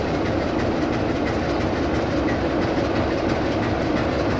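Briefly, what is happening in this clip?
Diesel shunting locomotive running as it hauls a string of freight wagons, the wagons clattering over the rail joints, with a steady engine hum.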